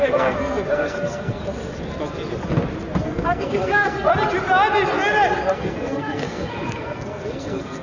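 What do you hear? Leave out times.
People's voices in a large, echoing sports hall: spectators talking and calling out.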